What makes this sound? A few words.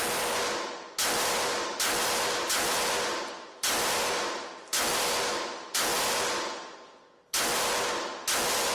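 pistol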